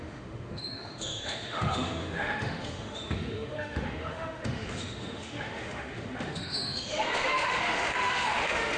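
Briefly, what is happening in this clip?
Basketball game on a hardwood gym floor: the ball bouncing and dribbling.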